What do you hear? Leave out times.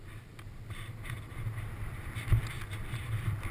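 Wind rushing over a helmet-mounted camera's microphone as a snowboard slides down through powder snow.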